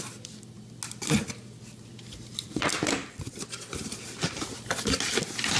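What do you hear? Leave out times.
Cardboard shipping box being opened with a folding knife: scattered sharp clicks and short tearing strokes of tape and cardboard.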